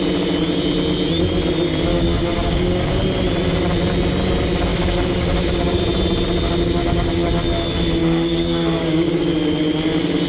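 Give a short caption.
DJI Flamewheel F450 quadcopter's electric motors and propellers running steadily in flight, heard close up from a camera on the drone itself: a loud buzz with a high whine on top whose pitch wavers up and down as the motors speed up and slow.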